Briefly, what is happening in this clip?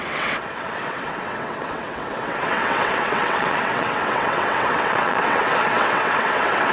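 An anar (flowerpot fountain firework) glued to a chakri (ground spinner) is burning with a continuous hissing spray of sparks.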